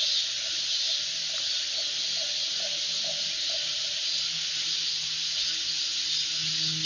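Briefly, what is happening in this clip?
Steady chorus of summer insects, a high-pitched buzzing that swells and fades in slow pulses.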